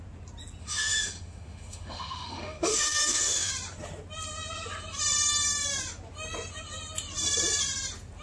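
An animal calling four times, each call drawn out for about half a second to a second and falling slightly in pitch, the loudest about two and a half seconds in, over a steady low hum.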